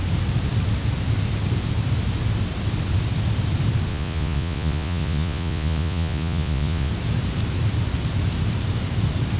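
Steady low rumble of background room noise picked up by the recording microphone, with no distinct events.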